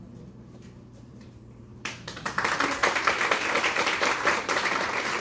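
Audience applause starts suddenly about two seconds in, after a quiet stretch, and carries on as dense clapping.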